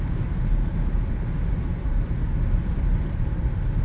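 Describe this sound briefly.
Steady wind rush with road and engine rumble inside a Jeep Wrangler cruising with its windows down, even throughout with no sudden events.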